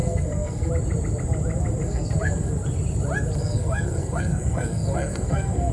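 Baby monkey calling over and over, short rising-then-falling cries about two a second.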